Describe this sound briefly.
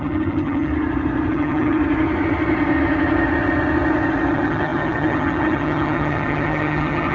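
Garden-railway model diesel locomotives running past with a long train, a steady mechanical hum from motors and wheels on the rails.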